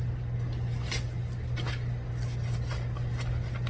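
Soft rustling of cloth and a fabric project bag being handled, a few faint brushes over a steady low electrical hum.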